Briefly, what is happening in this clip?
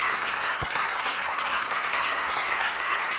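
A group of people applauding steadily.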